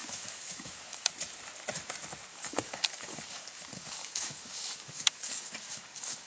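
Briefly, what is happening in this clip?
Hoofbeats of a horse cantering over turf and fallen leaves, a quick, uneven run of thuds.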